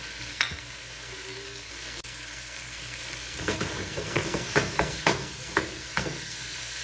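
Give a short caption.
Chicken pieces with sliced onion, red bell pepper and tomato sizzling in a frying pan, a steady hiss.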